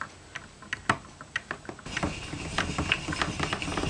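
Small metal clicks and ticks of a screwdriver on the mounting screws of a Fender Precision Bass's tuning machines. About halfway in this turns into a denser, continuous run of rapid clicking and scraping from the tuner hardware being worked by hand.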